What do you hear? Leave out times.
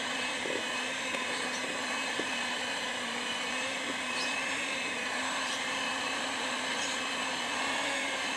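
Electric hand mixer running steadily, its beaters working flour into creamed butter for cookie dough.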